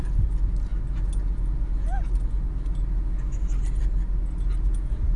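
Steady low rumble inside a stopped car, with faint jingling clicks and one brief, faint dog whine about one and a half seconds in.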